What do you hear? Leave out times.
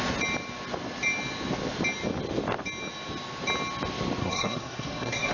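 A train running past, with a steady rumble and wheels clicking on the rails.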